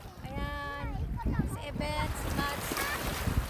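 Wind buffeting a phone microphone and shallow surf washing in over sand, with women's voices heard in short bursts.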